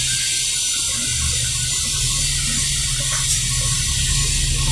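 Steady background hiss with a low hum underneath: quiet room tone with no distinct event.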